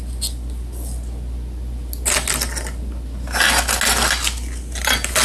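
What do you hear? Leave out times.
Dried sand dollars and shells clicking and rattling against one another and the glass jar of sand as they are handled.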